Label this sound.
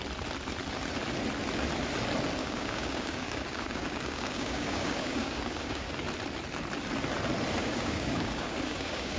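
sea waves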